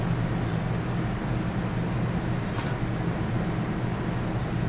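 Steady low machine hum, with one brief clink about three seconds in.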